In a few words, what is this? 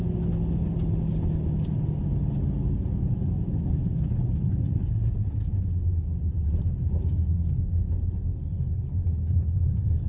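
car engine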